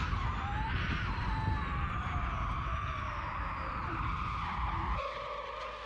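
The Audi S1 Hoonitron's electric motors whine, rising and falling in pitch, while its tyres squeal and scrub through a drift, with no engine note. A heavy low rumble underneath cuts away about five seconds in.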